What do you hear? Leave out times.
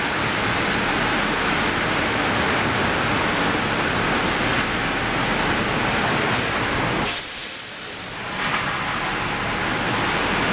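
Hot rolling mill for angle steel running: a loud, steady industrial din from the roll stands and roller tables carrying red-hot bars.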